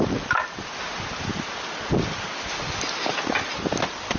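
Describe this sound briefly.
Split firewood and wooden boards being sorted and pulled from a woodshed pile, the pieces knocking and clattering together irregularly, with wind buffeting the microphone.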